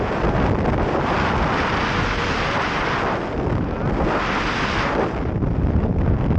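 Wind buffeting the microphone of a moving scooter, over the steady noise of the scooter and road underneath. The rushing swells louder twice, from about a second in and again around four and a half seconds in.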